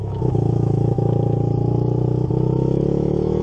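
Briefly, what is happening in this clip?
Kawasaki KLT 110 three-wheeler's small four-stroke single running under way, its pitch climbing and dropping repeatedly as it is revved up through the gears and eased off between shifts.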